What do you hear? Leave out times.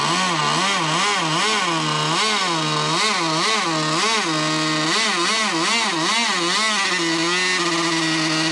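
Methanol-fuelled glow engine of an RC model L-39 Albatros ducted-fan jet running on the ground.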